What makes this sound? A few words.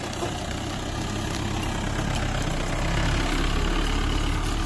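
jeep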